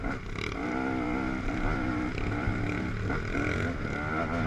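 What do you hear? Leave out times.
Dirt bike engine, heard from a helmet camera, revving up and falling back again and again as the bike climbs a single-track trail.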